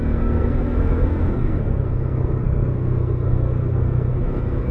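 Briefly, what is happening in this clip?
A low, quiet stretch with a couple of faint clicks.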